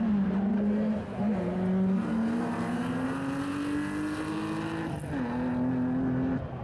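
BMW 3 Series (E36) rally car's engine pulling hard, its revs climbing steadily, then dropping sharply at an upshift about five seconds in.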